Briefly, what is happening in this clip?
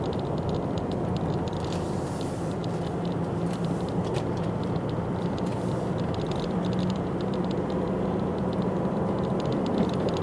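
Car driving, heard from inside the cabin: a steady engine hum with tyre and road noise, and a few brief hissy rattles.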